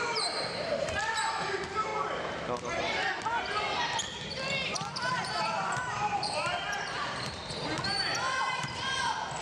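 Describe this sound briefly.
A basketball bouncing on a hardwood gym floor during play, amid indistinct calls and voices of players and spectators, with many short knocks throughout.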